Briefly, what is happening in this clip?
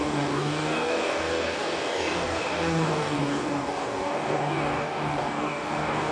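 Kenmore Progressive canister vacuum cleaner (model 116.20712000) running, with its Panasonic-made canister motor and electric power nozzle, as the nozzle is pushed back and forth over carpet.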